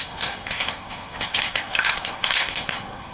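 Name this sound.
plastic wrapper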